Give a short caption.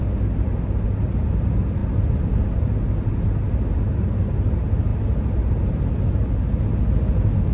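Steady low rumble of a car cruising at highway speed, heard from inside the cabin: road, wind and engine noise with no change in pace.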